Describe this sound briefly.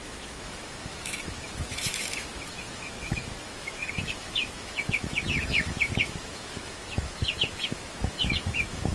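Cockatiel chirping in quick runs of short, high notes.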